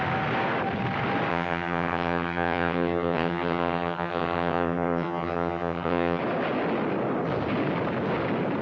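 Heavy naval guns firing, heard as a loud, dense, unbroken roar of gunfire with no gap between the shots.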